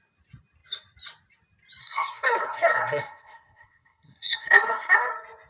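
A dog barking in two loud bouts about two and a half seconds apart, each lasting about a second.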